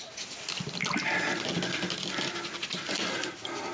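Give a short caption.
A man's heavy panting breath, coming in stretches with a hoarse voiced edge, and a few small clicks and rustles.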